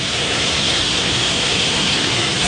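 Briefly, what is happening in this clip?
Woodshop machinery running, most likely the band saw under power, as a steady loud whirring hiss.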